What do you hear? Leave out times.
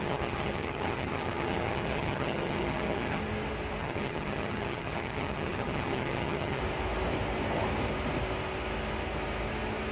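Seibu 2000 series electric train running at speed, heard from inside the passenger car: the steady hum of its field-chopper-controlled traction equipment over the rumble of wheels on rails.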